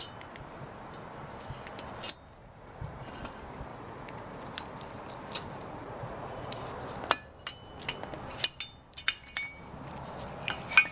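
Scattered sharp metal clicks and clinks of new brake pads and their steel retaining clips being seated in a front disc-brake caliper bracket, over a steady background hiss. The loudest click comes near the end.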